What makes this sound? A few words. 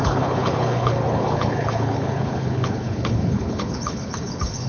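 vehicle engine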